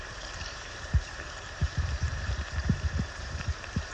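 Cast-iron Dutch oven boiling over a wood fire: a steady bubbling hiss, with soft low thumps every second or so.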